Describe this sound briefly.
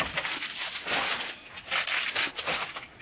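Glass jars and tin cans knocking and clinking as they are handled and set down on a pantry shelf, in irregular clusters of short knocks, with rubbing and rustling of a rubber-gloved hand against the shelf and packaging in between.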